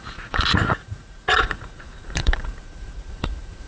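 A handful of sharp knocks and cracks at irregular intervals, the loudest a little over half a second in, with a last short crack near the end.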